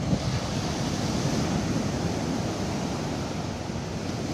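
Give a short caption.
Surf breaking and washing over a sandy beach: the swash runs up the sand and the backwash drains back.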